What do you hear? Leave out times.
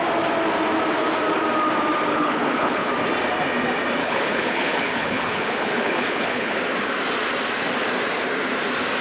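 PKP Intercity passenger train hauled by an EU160 electric locomotive running past along the platform. The loco's motor whine falls in pitch over the rolling wheel noise.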